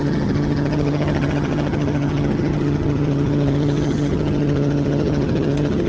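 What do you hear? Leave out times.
Helicopter that has landed in the river, its engine and rotor running at a steady idle: a loud, unchanging low hum with a fast even pulse.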